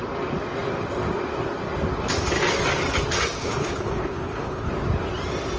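Sheet steel being trimmed on a Beverly shear: a short run of sharp metallic cutting sounds about two to three seconds in, over a steady shop rumble.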